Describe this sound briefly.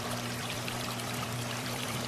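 Hang-on-back aquarium filter spilling water into the tank: a steady trickle, with a low steady hum underneath.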